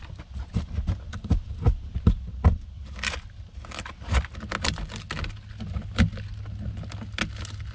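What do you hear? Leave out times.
Rotted wood core of a fiberglass boat transom being picked at and pulled apart by hand: irregular crackles, snaps and scrapes of the decayed wood breaking away, over a low steady rumble.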